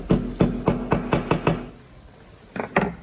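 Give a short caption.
A hammer tapping a part into a chainsaw's housing.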